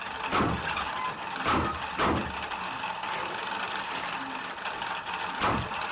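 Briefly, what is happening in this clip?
Wooden handloom being worked.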